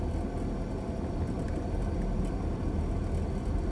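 Car driving slowly along a street, heard from inside the cabin: a steady low rumble of engine and tyres on the road.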